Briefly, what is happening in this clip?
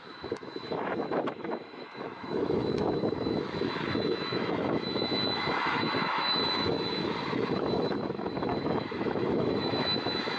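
Jet engines of a Boeing 767-300 running at low power.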